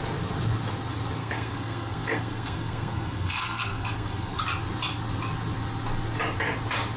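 Fried small shrimp and onions sizzling in a nonstick frying pan on residual heat after the stove is switched off, while a wooden spatula stirs and scrapes them: a steady hiss with short scrapes about halfway through and a quick cluster near the end.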